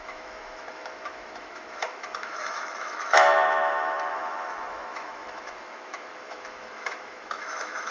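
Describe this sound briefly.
1894 Ansonia wall clock: scattered ticks and clicks from the movement as the hands are set.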